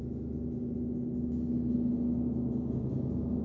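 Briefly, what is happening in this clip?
A 39-inch Nepalese wind gong played with a hard rubber ball mallet.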